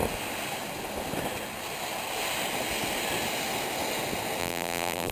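Ocean surf breaking on a rocky shore, a steady rushing wash of waves, with wind on the microphone. A brief bump on the microphone at the start and again near the end.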